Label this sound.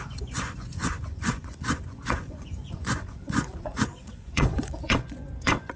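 knife chopping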